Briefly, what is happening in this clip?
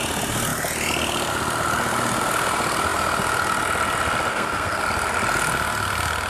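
Road traffic.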